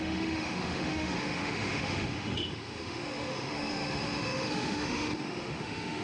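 Hitachi hydraulic excavator's diesel engine running steadily under load as the arm and bucket dig and push soil.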